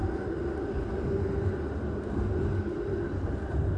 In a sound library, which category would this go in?
Sound effects > Vehicles